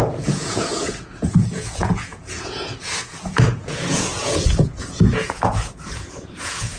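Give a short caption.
Long thin wooden rolling pin working dough into a thin sheet on a wooden board.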